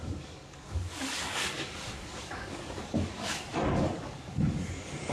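A few scattered knocks and thumps with some rustling; the loudest knock comes about three and a half seconds in.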